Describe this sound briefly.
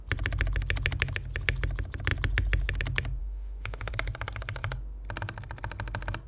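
Typing on a custom 60% mechanical keyboard: Durock L Series 62g linear switches on an aluminium plate, in a foam-stuffed, o-ring-mounted zebrawood case, with GMK keycaps. Bursts of fast keystrokes broken by short pauses.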